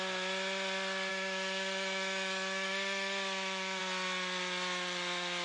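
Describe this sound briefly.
Chainsaw ripping lengthwise along a log to mill a board, holding one steady high pitch at full throttle in the cut.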